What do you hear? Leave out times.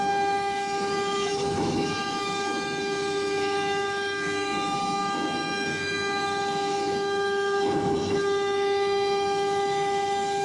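Spindle of a 1325 CNC router running at high speed while its bit cuts a profile groove into a cabinet door panel: a steady high-pitched whine with overtones.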